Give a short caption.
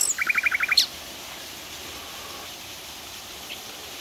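Small wild birds singing and calling: short chirps and whistles throughout.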